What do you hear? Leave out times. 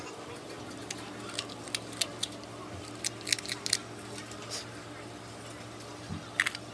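A carving knife slicing and paring wood from a spoon blank: short, sharp cuts at irregular intervals over a steady low hum.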